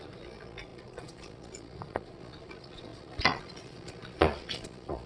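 Metal forks tapping and scraping on ceramic plates while cutting pancakes: a few light, scattered clicks, two of them sharper in the second half.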